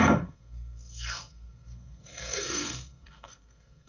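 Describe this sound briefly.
Two short hisses from an aerosol spray can.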